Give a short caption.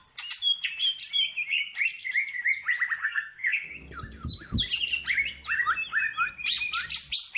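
Caged greater green leafbird (cucak ijo) singing a long, rapid run of varied chirps and quick up-and-down whistled notes, with only brief pauses.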